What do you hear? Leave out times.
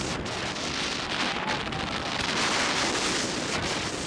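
Loud, steady rush of wind over a head-mounted camera's microphone as a rider goes through a Bolliger & Mabillard wing coaster's course at speed.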